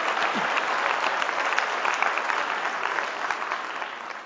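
Theatre audience applauding, the clapping dying away near the end.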